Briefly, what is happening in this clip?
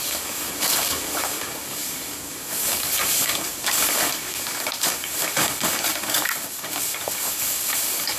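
Two cats play-wrestling inside a nylon fabric pet carrier: irregular rustling and scuffling, broken by scattered sharp taps and knocks as paws and bodies hit the fabric and its frame.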